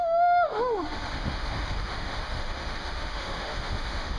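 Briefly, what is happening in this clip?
Water rushing and spraying through a water-coaster slide tube as a rider slides down, a loud steady hiss.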